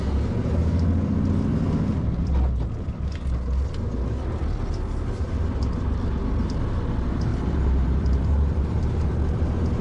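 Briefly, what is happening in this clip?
Tatra Phoenix 460 6x6 truck's diesel engine running low and steady, heard from inside the cab as it drives slowly across a rough field, with a few sharp knocks and rattles from the cab and body.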